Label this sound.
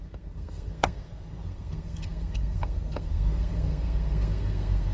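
repair tool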